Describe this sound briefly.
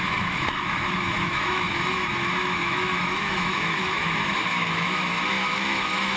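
Late model race car's V8 engine running hard at racing speed, heard from the car itself.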